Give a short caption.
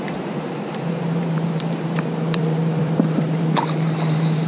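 Scattered small clicks and rustles of a small smallmouth bass being handled and unhooked.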